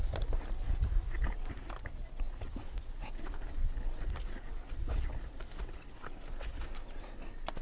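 Footsteps on a bare soil and rubble floor: scattered light scuffs and ticks over a low steady rumble on the microphone.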